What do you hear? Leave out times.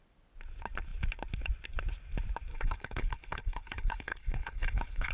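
Action camera strapped to a running dog's back, knocking and rattling on every stride, with rumbling buffeting on the microphone.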